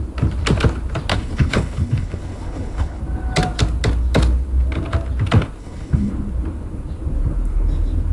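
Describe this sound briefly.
Computer keyboard keys clicking in two short bursts of typing, over a low steady background rumble.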